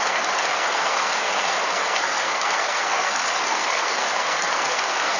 tondaei.de: escalles am meer
Escalles, France, 30 December 2010